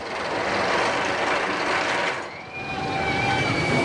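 Steel Vengeance roller coaster train rushing along its track: a loud, sustained roar that eases briefly about halfway through and then builds again. In the second half, a steady high-pitched tone rides over it and slides down at the end.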